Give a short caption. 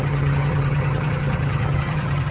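Massey Ferguson 251XE tractor's diesel engine running steadily, heard from the operator's seat.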